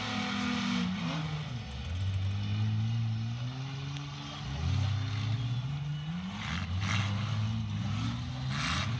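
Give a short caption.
Several six-cylinder demolition derby cars revving hard, their engine notes rising and falling over and over, with repeated bangs of cars crashing together.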